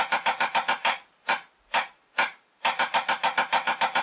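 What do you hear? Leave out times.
Wooden drumsticks tapping a drum practice pad in an even triplet pulse. Stretches of unbroken triplets alternate with stretches where strokes drop out in changing patterns, the rhythm variations of a triplet timing exercise.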